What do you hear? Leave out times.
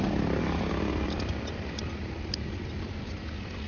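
Steady low rumble of road traffic, with a few short sharp clicks and taps scattered through it.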